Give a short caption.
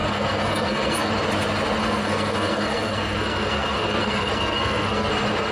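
Manual metal lathe running steadily with a boring tool cutting inside the bore of a steel gate-valve body: a low machine hum under the noise of the cut.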